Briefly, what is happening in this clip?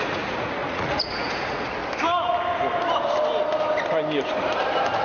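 Table tennis rallies: the ball clicking off bats and the table, over the steady chatter and shouts of a crowded, echoing sports hall.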